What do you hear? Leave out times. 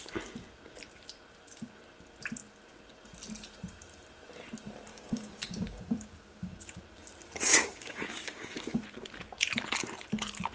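Bare fingers working fufu and tilapia in a dish of pepper soup, making wet, sticky clicks and squelches.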